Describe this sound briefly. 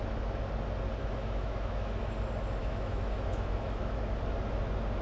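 Heavy diesel machinery running steadily.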